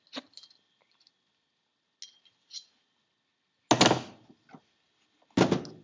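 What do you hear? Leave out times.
Metal tools and a steel C-clip clicking and knocking against a Holset HX40 turbo bearing housing while an inner bearing C-clip is worked into its groove with pliers and a small screwdriver. Light clicks run throughout, with about six louder sharp metallic knocks, two of them in quick succession.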